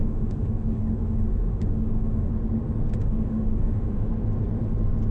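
Honda Odyssey RB3 minivan, with a 2.4-litre four-cylinder engine, driving at a steady speed, heard from inside the cabin: an even low rumble of tyre and engine noise with a steady hum.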